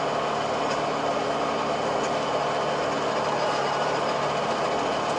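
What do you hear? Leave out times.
Tractor diesel engine running under load while driving a Kobashi rotary tiller that churns through the soil.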